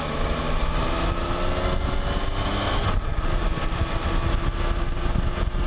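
Yamaha FJ-09's three-cylinder engine pulling away through the gears. The engine note rises, drops at a shift just after the start and again about three seconds in, then holds steady, over wind rumble on a helmet-mounted microphone.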